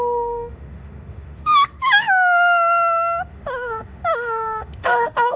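Golden retriever puppy howling: a run of high calls that each slide down in pitch and level off. The longest is held about a second and a half, with shorter yips between.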